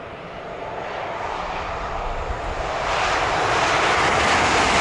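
A train approaching: a rushing rumble that grows steadily louder and swells sharply about three seconds in.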